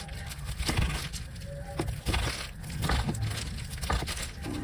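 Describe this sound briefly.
Kitchen handling sounds from rolling gimbap in a bamboo sushi mat and slicing the roll with a knife on a wooden cutting board: scattered clicks and knocks.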